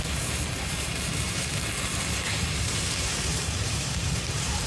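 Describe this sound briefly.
Spicy apple-snail curry in coconut water simmering in a large wok-style pan, with sweet potato and carrot in it.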